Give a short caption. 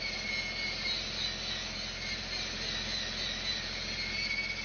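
An engine runs steadily throughout.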